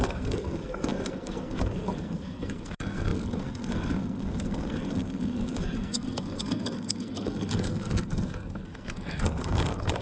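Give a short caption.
Mountain bike rolling over rough dirt trail.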